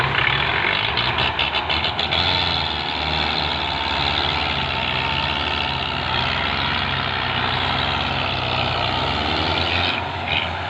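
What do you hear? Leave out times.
Belarus tractor diesel engines running hard under heavy load, pulling a stuck, fully loaded sugarcane trolley. The engine noise is loud and steady.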